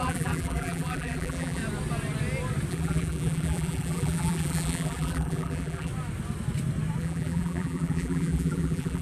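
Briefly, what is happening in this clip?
Motor scooters running and riding slowly past through a crowded market lane, a steady low engine rumble under the chatter of people around.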